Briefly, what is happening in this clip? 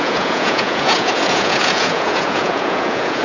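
Scattered metal clinks and knocks as a small stainless wood stove is handled and set in place on a canvas mat, with some rustling of the canvas. A steady rushing noise runs underneath.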